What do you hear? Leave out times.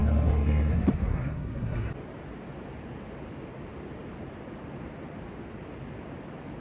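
A vehicle engine running close by.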